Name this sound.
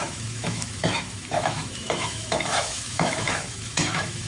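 stirring pan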